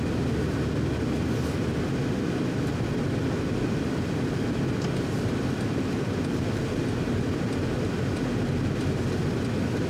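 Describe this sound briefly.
Cabin sound of a BMW M340i Touring's 3.0-litre inline-six at low speed, a steady low rumble that grows a little louder as the car speeds up. A few light clicks.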